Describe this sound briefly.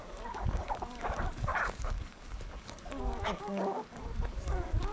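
A flock of free-range chickens clucking and calling continuously as they forage, with a few sharp taps mixed in.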